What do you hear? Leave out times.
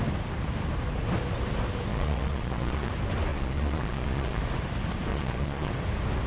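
Wind buffeting the microphone of an action camera mounted on the outside of a Toyota FJ Cruiser as it drives along a dirt track, over a steady low rumble of the moving vehicle.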